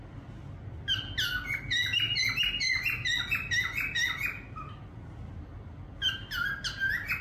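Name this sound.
parrot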